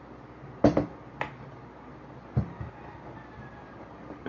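A few sparse, light knocks and clicks of dishes and a pot being handled at a meal table: the sharpest about a second in, a duller thump about halfway, and a small click near the end.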